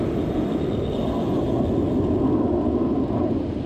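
Steady, loud rumbling wash of ocean surf in the shallows, heard through a body-worn camera's microphone.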